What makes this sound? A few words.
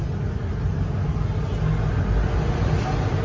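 rumble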